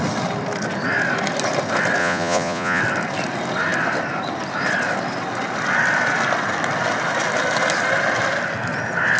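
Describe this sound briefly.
A 1/8-scale RC rock crawler driving slowly over loose gravel: its small electric motor and gears whir while stones click and crunch under the tyres.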